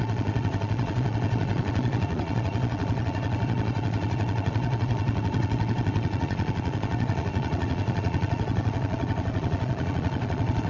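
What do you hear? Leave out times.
Two-wheel walking tractor's single-cylinder diesel engine running steadily while the tractor drives along. It keeps an even, loud beat with no change in speed.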